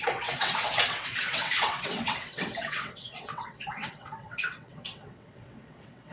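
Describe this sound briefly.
Water sloshing and splashing in a plastic bowl as thin yufka pastry sheets are dipped in it to wet them and lifted out, in irregular bursts with pauses between.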